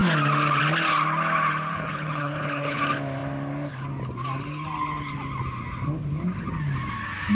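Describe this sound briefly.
Lada rally car's four-cylinder engine revved hard, its pitch rising and falling as the car slides through the course, with tyres skidding on the loose surface.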